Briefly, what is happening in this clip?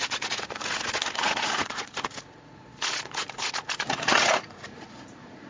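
Stiff steel heat-treating foil crinkling and tearing in irregular bursts as it is peeled off a blade by hand, among small workshop handling noises.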